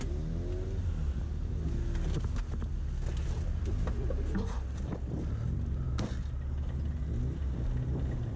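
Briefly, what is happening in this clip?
Drift car heard from inside the cabin.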